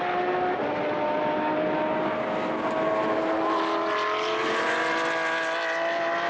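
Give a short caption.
Racing cars passing through a bend one after another, their engines revving with pitch rising and falling as they work up and down the gears.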